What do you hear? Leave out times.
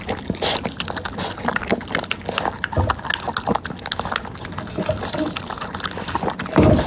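Corgi puppy eating dry kibble from a bowl: a steady run of small crisp crunches and clicks as the pieces are bitten and knocked about.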